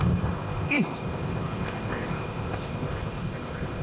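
Honeybees buzzing steadily around an open hive full of bees on the frames.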